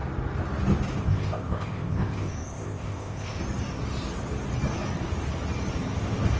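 Steady low hum inside a Kintetsu 1000 series electric train car standing at a station, with a few faint clicks and no motor whine.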